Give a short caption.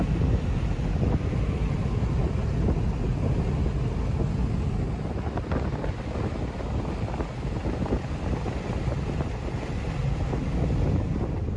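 Wind and road noise inside a small car driving at highway speed with a side window open.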